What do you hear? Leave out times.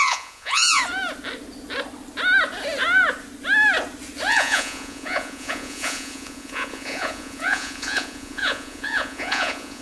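Newborn kittens, less than a week old, crying: a few long, loud, wavering cries.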